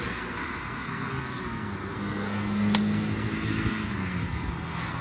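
An engine drone with a steady pitch that rises slightly and then falls back, and a single sharp click about two and a half seconds in.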